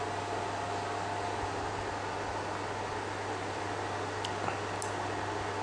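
Steady background hum and hiss in a small room, with two faint clicks near the end.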